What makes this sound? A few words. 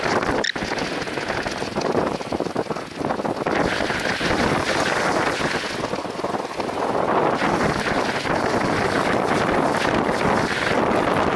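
wind noise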